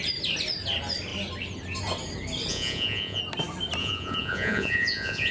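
Several caged green leafbirds (cucak ijo) singing against each other at once: a dense overlap of chirps, whistles and trills. In the middle comes a run of quick repeated notes, and near the end a series of short notes stepping down in pitch.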